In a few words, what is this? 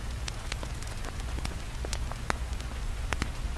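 crackle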